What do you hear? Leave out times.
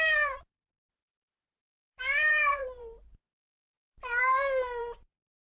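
A cat meowing over and over.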